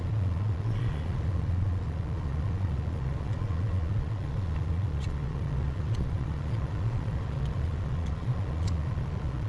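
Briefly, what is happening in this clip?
A steady low mechanical hum throughout, with a few faint clicks of a screwdriver against metal parts around the throwout bearing.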